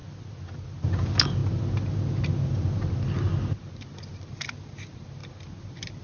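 Handling noise and a few light plastic clicks as an 8-pin plug-in relay is lined up and pushed onto its socket base, with a low rumble from about a second in until nearly four seconds.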